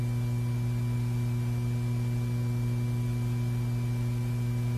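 Steady electrical hum on the soundtrack: a low drone with a few fainter, higher tones held over it, unchanging, with no gunfire.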